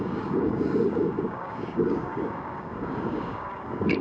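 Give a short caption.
Wind buffeting the camera microphone during an electric-bike ride, a loud, gusting low rumble throughout.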